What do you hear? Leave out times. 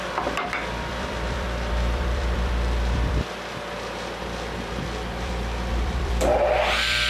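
Table saw cutting into a wooden spindle.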